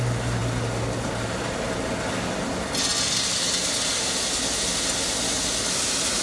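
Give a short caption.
Electric roasted-peanut skin peeling machine running with a steady hum.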